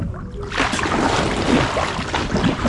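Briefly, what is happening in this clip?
Water and wind noise around a fishing kayak, with many scattered knocks and thumps of gear and hull being handled.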